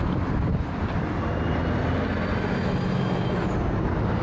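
Steady road noise of diesel trucks running and highway traffic passing, a constant rumble.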